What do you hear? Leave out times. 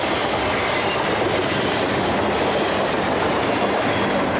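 A freight train's cars rolling past, loud and steady, with the wheels clacking in a regular rhythm over the rail joints.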